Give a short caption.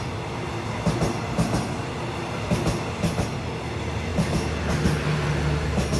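Hitachi diesel locomotive 4511 hauling a passenger train past.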